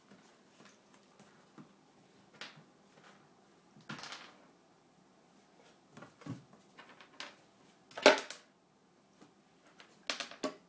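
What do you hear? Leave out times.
Old English Sheepdog puppy playing with an ice cube on a tile floor.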